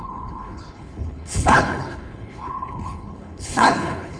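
Two sharp punches from a boxing glove landing on a focus mitt, about two seconds apart, each a loud slap with a short ring after it.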